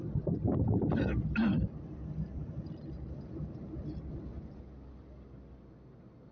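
A few loud, sharp vocal bursts from a person in the first two seconds, then the low, steady road rumble of the car driving, fading gradually toward the end.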